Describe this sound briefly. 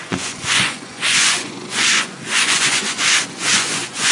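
A cat's fur and paws rubbing and brushing against the phone's microphone at close range. First come a few sharp clicks.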